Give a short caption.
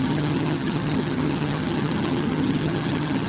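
A steady low mechanical drone at an even level, with no separate strokes or scrapes standing out.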